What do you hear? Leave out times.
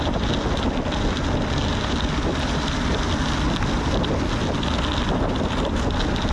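Loud, steady wind noise buffeting the microphone of a camera riding along on a moving gravel bike.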